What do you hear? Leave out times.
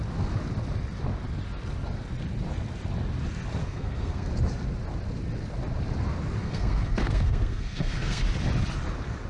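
Wind rushing over the microphone with water hissing and slapping around a windsurf board.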